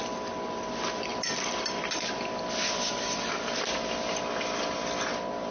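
A metal fork clicking a few times against a ceramic plate as it is handled and set down, with a short soft scrape between the clicks.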